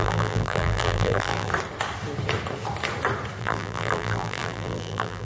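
Table tennis balls clicking off bats and tables in an uneven patter of sharp ticks, with rallies going on at several tables at once.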